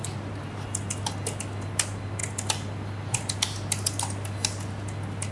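Typing on a computer keyboard: quick, irregular key clicks over a steady low hum.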